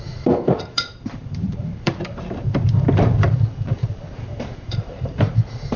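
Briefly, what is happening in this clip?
Knocks and clinks as a glass clip-top jar of berries is handled and a refrigerator door is opened.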